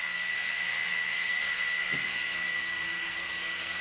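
Aufero Laser 2 10-watt laser engraver running a framing pass, with its laser module's cooling fan giving a steady high whine and hiss. About two seconds in, a lower steady hum joins as the stepper motors drive the head around the outline of the design.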